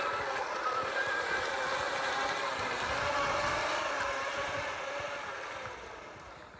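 Rough, steady scraping rumble of a person being dragged seated across a plastic sports-court surface, with a wavering squeal over it, fading and then cutting off abruptly near the end.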